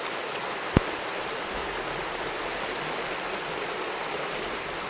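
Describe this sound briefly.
River water rushing steadily over a shallow, stony stretch.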